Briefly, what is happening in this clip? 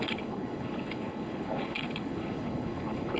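Water washing against a small fishing boat, with scattered light clicks and knocks as fishing tackle is handled aboard.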